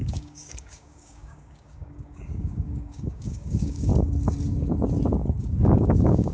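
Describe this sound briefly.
Two dogs play-fighting: growling and scuffling in bursts, with short lulls between bouts.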